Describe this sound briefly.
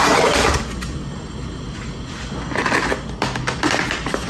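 Paper bags rustling and crinkling as they are handled and set down on a table.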